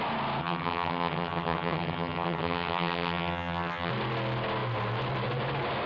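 Monster truck engine revving hard, its pitch rising and falling with the throttle, loud throughout and easing off near the end.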